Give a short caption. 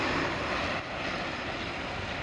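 Engines and propellers of a Bombardier Dash 8-Q400 turboprop airliner on landing, its two Pratt & Whitney PW150A turboprops loud as it passes low, with a steady low hum.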